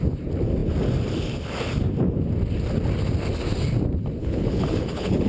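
Wind buffeting a GoPro action camera's microphone during a fast ski descent, a loud, steady rumble. Hissing rises come through every second or two, from the skis running over snow through the turns.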